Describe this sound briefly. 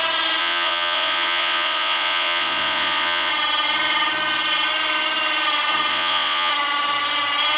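Electric ATV winch from Harbor Freight, driven off a battery by remote control, running under load as it hoists a truck bed.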